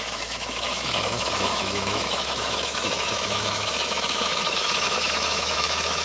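Water gushing from a brass Portsmouth-type float valve into a cast iron toilet cistern and splashing on the water surface, a steady rush over a low steady hum: the cistern refilling after a flush.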